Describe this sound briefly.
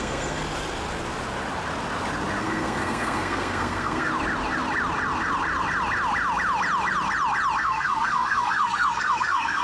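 UK police siren winding up in a wail.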